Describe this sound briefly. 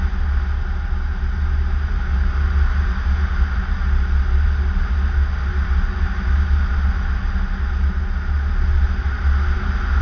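Airflow rushing over the camera microphone in paraglider flight: a steady low rumble of wind buffeting with a fainter hiss above it.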